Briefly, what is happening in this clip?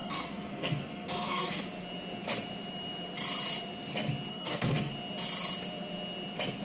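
Epson PLQ-20 dot-matrix passbook printer printing on a passbook page.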